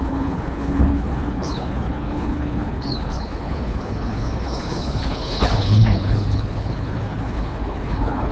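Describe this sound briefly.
Downtown street ambience: a steady rumble of road traffic.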